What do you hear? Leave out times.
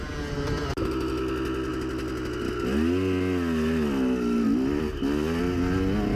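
2009 KTM 125 EXC's two-stroke single-cylinder engine under way, fitted with an aftermarket KTM Racing exhaust.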